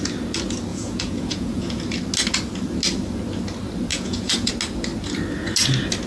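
Hard plastic pieces of a 3D puzzle model car clicking and tapping against each other as they are handled and pressed into place: a string of irregular light clicks, the sharpest in the second half.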